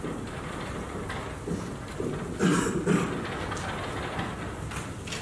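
Black dry-erase marker scratching across a whiteboard as a few words are written, in a run of short strokes with a stronger one about two seconds in.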